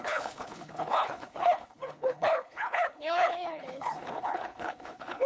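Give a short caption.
A dog barking again and again in quick runs of short barks.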